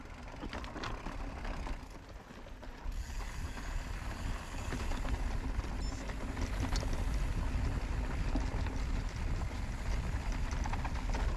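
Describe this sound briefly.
Mountain bike riding over a gravel and dirt trail: tyres crunching and rolling over loose stones.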